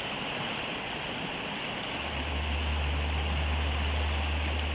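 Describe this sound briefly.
River water rushing steadily over and around boulders in shallow rapids.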